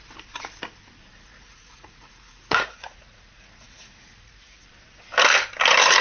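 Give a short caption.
Hard plastic Lego Duplo pieces clattering against each other and the plastic crate as a hand rummages through them.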